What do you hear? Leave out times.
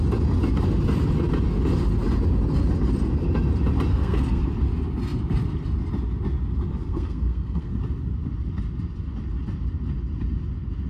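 Freight train of tank cars and covered hoppers rolling past close by.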